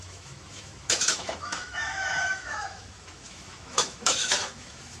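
Metal spatula clattering against a steel wok during stir-frying, sharp strikes about half a second in and again near the end. Between them a rooster crows once in the background.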